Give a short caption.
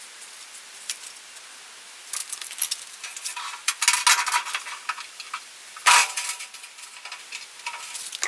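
Angle grinder with a cutting disc cutting a 2 mm mild steel sheet in a string of short runs with brief breaks.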